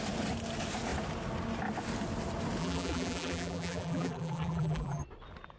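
Loud, steady machinery noise with a low hum, and a few knocks and rustles as bagged ice is handled at an ice freezer. The noise cuts off abruptly about four and a half seconds in, leaving much quieter outdoor sound.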